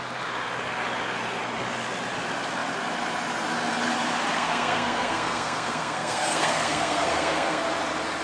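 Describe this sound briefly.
Trolleybus running along a street amid passing traffic: tyre and motor noise that swells and fades several times as vehicles go by.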